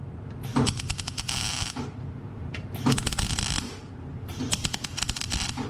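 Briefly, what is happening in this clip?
MIG welder laying short runs on an exhaust pipe.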